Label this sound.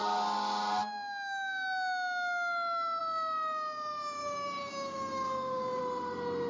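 fire truck siren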